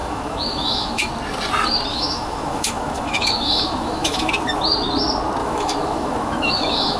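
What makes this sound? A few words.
bird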